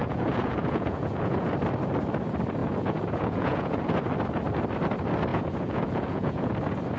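Steady wind buffeting the microphone held out of a moving train, over the train's running noise.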